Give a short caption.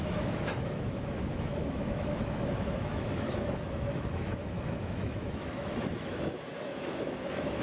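Long intermodal freight train of double-stack container and trailer-on-flatcar cars rolling past close by, steel wheels clacking over the rail joints, with a steady tone running underneath.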